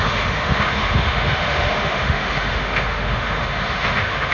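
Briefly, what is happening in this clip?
Tractor diesel engine running steadily while pulling a tine cultivating implement through ploughed soil, with a few short clicks and clatters from the implement.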